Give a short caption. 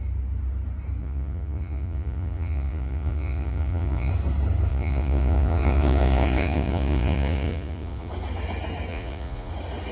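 A train running on the rails.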